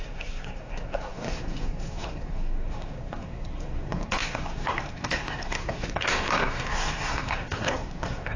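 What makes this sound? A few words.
paper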